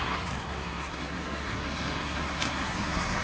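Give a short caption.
Road traffic noise: a steady rumble of passing cars and vans.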